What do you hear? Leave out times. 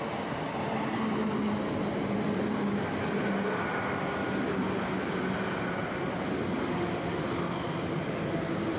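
GWR Class 802 bi-mode train running slowly alongside the platform: a steady rumble of wheels and under-floor engines.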